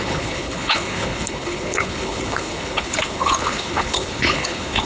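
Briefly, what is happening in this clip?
A child chewing a mouthful of food.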